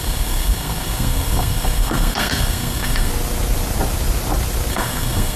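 Utility knife blade trimming around an instrument hole in an aluminium panel: a few sharp ticks as the blade catches and slides along the metal edge, several close together about two seconds in and one more about five seconds in, over a steady low hum.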